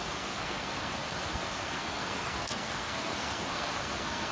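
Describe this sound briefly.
Steady rushing of a mountain creek.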